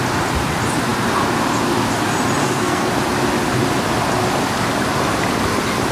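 Steady outdoor background noise: an even hiss with a faint low hum underneath, no distinct events.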